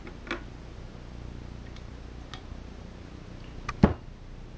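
A few light clicks from small engine parts being handled, then one sharp knock about four seconds in as a plastic oil bottle is set down on the wooden workbench.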